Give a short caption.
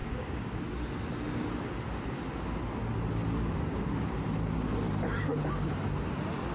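Street traffic on a wet road.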